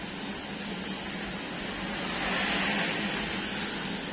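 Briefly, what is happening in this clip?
Street traffic: a steady hiss and hum of cars passing on the road.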